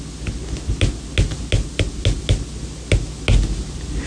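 Stylus tip tapping and clicking on a tablet screen while handwriting: about nine short, sharp taps at an uneven pace, roughly three a second.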